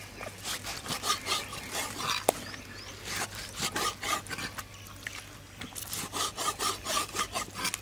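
Metal cleaver cutting through raw beef honeycomb tripe onto a wooden chopping board: a quick run of cutting strokes, about three or four a second, with a short pause a little after the middle.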